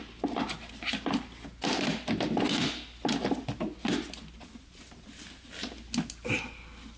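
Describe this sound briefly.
Plastic cowl panel below a car's windscreen being fitted by hand: irregular clicks, taps and knocks as the panel is seated and its clips pressed home, with a few scraping rustles of plastic.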